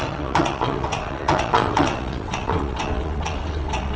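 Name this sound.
delivery bed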